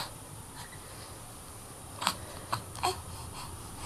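An infant makes a few faint, short vocal sounds, three in quick succession about two to three seconds in, over quiet room tone.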